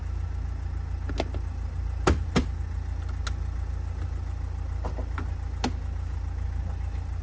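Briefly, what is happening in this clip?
Steady low rumble with scattered sharp clicks and knocks of plastic floor trim being handled and set in place on a van's cab floor.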